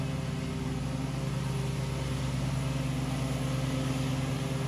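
Encore zero-turn riding mower's engine running steadily under load as the mower cuts grass.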